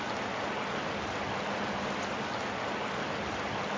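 Steady rush of a shallow river flowing over rocks, with a faint low hum under it.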